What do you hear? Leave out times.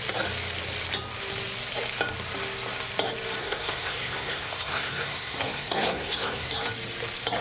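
Minced beef and doubanjiang (broad bean chili paste) sizzling in oil in an iron wok, stir-fried with a metal ladle that scrapes and clacks against the wok again and again. The paste is being fried until crisp and fragrant.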